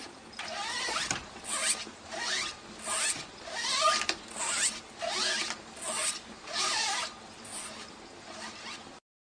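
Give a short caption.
Cat claws raking and scratching at a window screen's mesh.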